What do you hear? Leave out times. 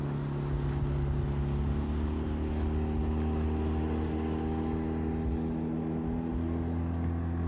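2005 Mercury 8 hp four-stroke outboard running at steady throttle, pushing a 14-foot inflatable boat and towing a tube: a steady hum whose pitch slowly falls.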